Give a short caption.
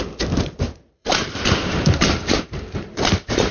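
Badminton rackets striking a shuttlecock in a fast rally: a string of sharp hits at uneven intervals, broken by a few stretches where the sound drops out altogether.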